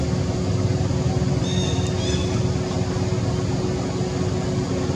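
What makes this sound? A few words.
motor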